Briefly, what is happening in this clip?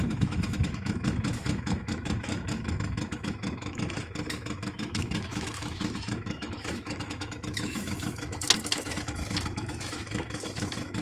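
Small outboard motor running steadily at low speed, pushing a small boat along while trolling.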